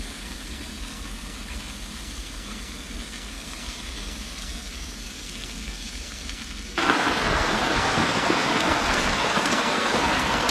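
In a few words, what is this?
stream water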